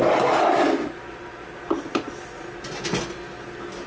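Kitchen utensils knocking and scraping against glass canning jars: a sharp knock and about a second of clatter, then two light clicks as a plastic canning funnel is set on a jar.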